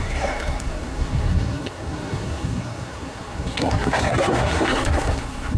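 Water splashing and sloshing, loudest for about a second and a half some three and a half seconds in: a hooked carp thrashing at the surface as it is played towards the net.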